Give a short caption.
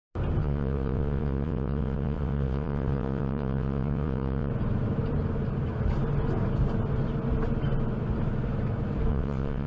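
Steady engine and road drone heard inside a truck's cab in slow traffic.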